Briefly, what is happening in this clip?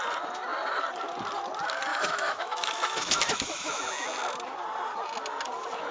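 A flock of laying hens clucking and squawking continuously, with scattered clicks and knocks.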